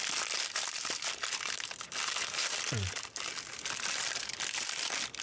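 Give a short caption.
Crinkling and rustling of a clear plastic snack-cake wrapper being torn open and peeled off a pecan spinwheel by hand, irregular and continuous.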